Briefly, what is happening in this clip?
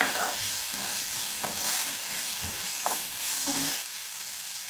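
Chopped shrimp and onion sizzling in a non-stick frying pan while a wooden spatula stirs and scrapes them, with occasional sharp knocks of the spatula against the pan.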